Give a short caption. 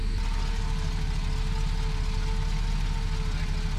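Boom truck's engine idling steadily.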